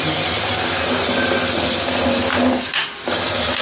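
Small geared electric drive motor of a homemade RC truck whirring steadily while the truck is test-run, with a couple of sharp clicks near the end.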